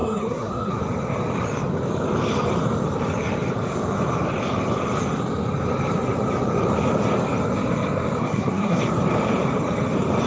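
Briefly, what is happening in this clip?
Loud, steady machine noise during asphalt shaving work, its level slowly rising and falling.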